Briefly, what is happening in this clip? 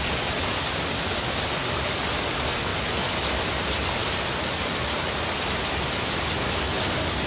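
Steady tropical rain falling, an even wash of noise at a constant level.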